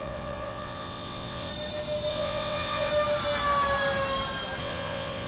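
GWS foam RC F-15 model jet flying past, its electric motor giving a steady high whine. It grows louder about halfway through, then drops slightly in pitch as the plane passes.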